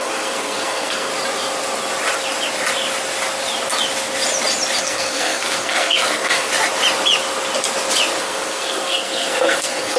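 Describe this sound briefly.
Chickens clucking.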